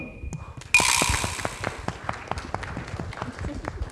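Audience applauding a correct answer. The clapping starts suddenly about a second in and fades away, thinning to scattered separate claps near the end.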